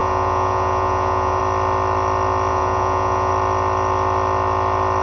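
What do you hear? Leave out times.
Nebulizer air compressor running through a breathing treatment, a steady, unchanging electric hum made of many tones.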